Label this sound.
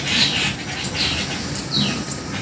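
bird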